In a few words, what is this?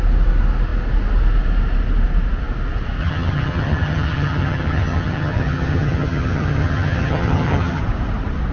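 traffic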